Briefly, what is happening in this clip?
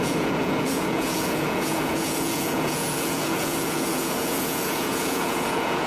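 Rhaetian Railway Ge 6/6 II electric locomotive heard from the car coupled behind it, its traction motors whining and slowly rising in pitch as the train gathers speed, over the running rumble of wheels on rail.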